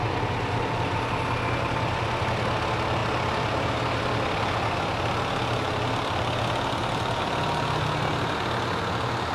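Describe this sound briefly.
Diesel fire engine driving slowly past, its engine running steadily, with a thin high tone that slowly falls in pitch as it goes by.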